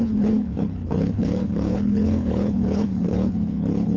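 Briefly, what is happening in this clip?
Polaris Scrambler 4x4 quad's engine at race pace, revving up and dropping back again and again as the rider accelerates and backs off between turns. Knocks and rattles of the machine over rough ground run through it.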